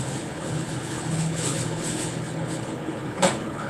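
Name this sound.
aluminium foil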